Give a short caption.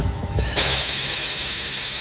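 1500 W handheld laser welder firing along an inside corner joint in 2 mm stainless steel.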